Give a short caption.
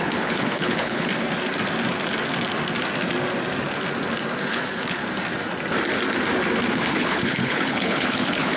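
OO gauge model trains running on track: a steady mechanical whirr with a rapid rattle and click of wheels over rail joints.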